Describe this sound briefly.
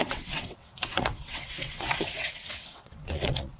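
Clear plastic packaging bags crinkling and rustling as they are handled in a cardboard box, with scrapes and knocks of the cardboard box being shut and slid across a table. The handling noises come in irregular bursts.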